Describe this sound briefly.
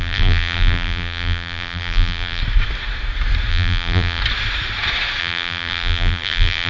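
Ice skates scraping and carving on rink ice under a steady low rumble of wind on a helmet-mounted microphone, with voices echoing in the arena. Sharp cracks of a stick striking the puck.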